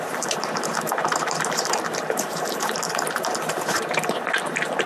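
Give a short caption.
Close-up soft, wet chewing of a spongy cheese castella with whipped cream, many small moist mouth clicks and smacks.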